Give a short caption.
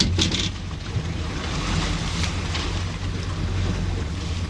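Wind buffeting the microphone on a small boat at sea, with water washing against the hull over a steady low hum.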